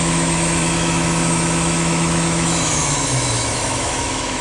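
Spindle of a Haas VF-3SS CNC vertical machining center running at steady speed with a steady hum and high whine, then winding down about three seconds in, the pitch gliding down as it slows.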